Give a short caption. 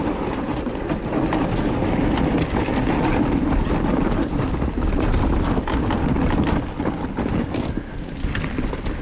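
Mountain bike rolling fast down a dirt trail: a steady rumble of tyres on the ground, broken by frequent rattles and knocks as the bike goes over bumps, swelling and easing with speed.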